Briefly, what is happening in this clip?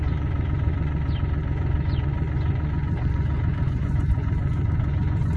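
An engine idling steadily, an even, unchanging hum.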